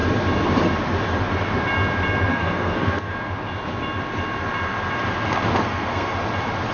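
EMD SW1200 switcher's diesel engine running as the locomotive and its caboose roll away over a grade crossing. Steady high ringing tones sound alongside, and the sound drops a little about two and a half seconds in.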